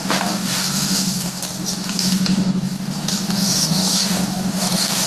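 Jeep Cherokee engine running steadily at low revs as it crawls along a trail, with dry leaves and small stones crackling under the tyres.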